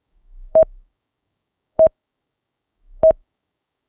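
Countdown timer beeping: three short beeps on one steady pitch, about one every second and a quarter, with silence between.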